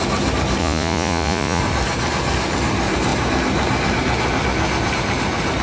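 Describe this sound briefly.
HO scale model freight cars rolling along the track, a steady rumble of small wheels on the rails.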